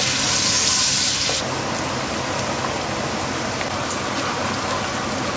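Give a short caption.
Diced white onions frying in hot oil in a pot.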